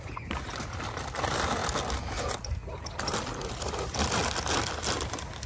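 Plastic treat packet crinkling as it is handled and reached into, in two stretches of rustling: about a second in, and again from about three seconds in.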